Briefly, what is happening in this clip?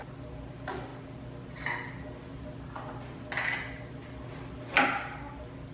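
Small toys clattering and knocking as they are dropped into woven baskets, with irregular thunks as the baskets are handled and set down, over a steady low hum.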